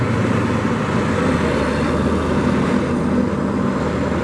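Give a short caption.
Caterpillar 140H motor grader's diesel engine running as the grader drives.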